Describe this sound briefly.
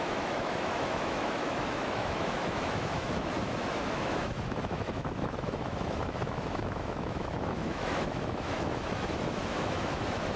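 Flash-flood water, muddy and thick with debris, rushing down a creek channel in a loud, steady torrent.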